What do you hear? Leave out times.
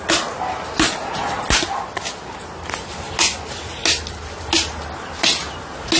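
A machete chopping into a hanging hog carcass: two blows.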